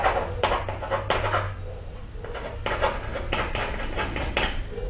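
Pen scratching on paper laid in a metal bowl, in a series of short strokes as a name is written out by hand.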